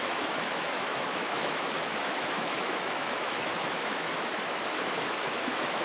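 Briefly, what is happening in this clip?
Mountain stream rushing over rocks in a canyon: a steady, even rush of water.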